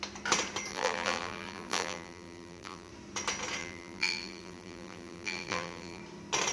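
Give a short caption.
Metal clanks and clinks from toggle clamps and metal mold parts being opened and handled. The knocks come in irregular clusters.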